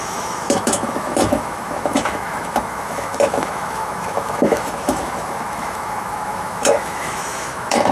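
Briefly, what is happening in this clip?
Hand ratchet tightening the steel mounting bolts of a MOLLE panel bracket. A few scattered clicks and taps come first.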